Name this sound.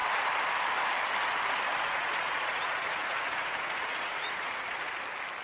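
applause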